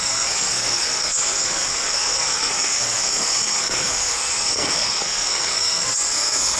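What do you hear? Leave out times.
Steady high-pitched insect chorus.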